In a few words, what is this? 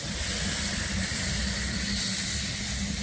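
steam locomotive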